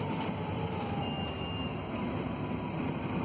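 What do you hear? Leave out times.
Volvo B7RLE bus's D7C six-cylinder diesel heard from inside the cabin, pulling hard through the gears of its ZF Ecomat 2 automatic.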